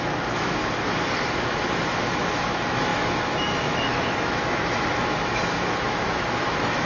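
Steady machinery and ventilation noise of a working print-shop floor: a constant, even rush with a faint steady hum, and no guillotine cutting strokes.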